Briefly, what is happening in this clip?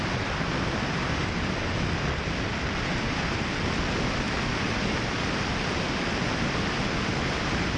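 Steady loud wind rush over a helmet-mounted camera's microphone while riding a motorcycle at road speed.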